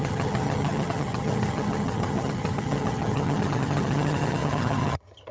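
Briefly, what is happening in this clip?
Small engines running loudly and steadily in two stretches, each cutting off abruptly.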